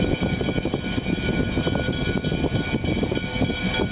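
Canadian National 3254 steam locomotive rolling slowly on the yard tracks: a steady rumble with knocks in it, and several steady high-pitched tones ringing above it.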